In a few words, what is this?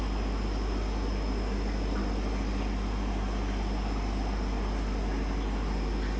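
machine hum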